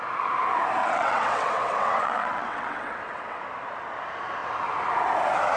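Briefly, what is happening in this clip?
Three cars passing one after another.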